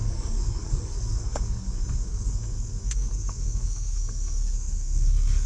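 Car driving slowly, heard from inside the cabin: a steady low rumble of engine and tyres on the road, with a steady high hiss over it and a few faint light knocks.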